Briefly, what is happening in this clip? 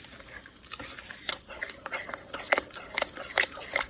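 A spoon stirring thick cream sauce with wilted spinach in a pot: wet squelching and irregular clicks of the utensil against the pot.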